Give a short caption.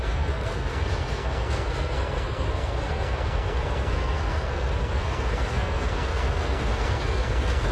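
Freight train of coal cars rolling past, steel wheels running steadily on the rails.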